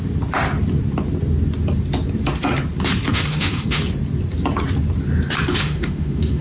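A few quiet spritzes from a small pump spray bottle sprayed onto the hands, with soft clicks and plastic rustling from handling the bottle and a plastic bag.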